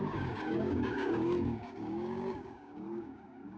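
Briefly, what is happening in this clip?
Car doing donuts.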